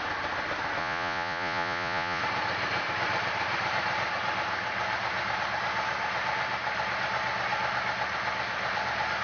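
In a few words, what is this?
motorcycle engine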